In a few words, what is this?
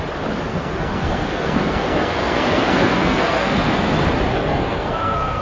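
ocean waves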